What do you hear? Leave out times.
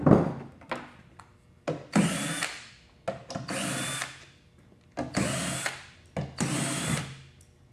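Power drill fitted with a 5/16-inch nut driver, backing sheet-metal screws out of a gas forge's steel housing.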